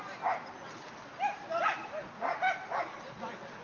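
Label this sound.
dog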